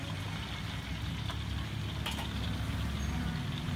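Steady low rumble of an idling engine, with faint bubbling of meatballs frying in a wok of oil and a single sharp click about two seconds in.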